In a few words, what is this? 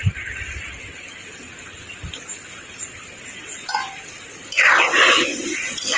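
sizzling wok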